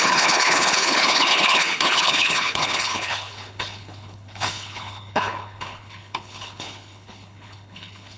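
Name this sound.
hand file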